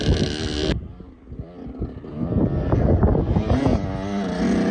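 Dirt bike engine running. The sound drops off abruptly about a second in, then the engine is heard again, idling with a steady low tone over the second half.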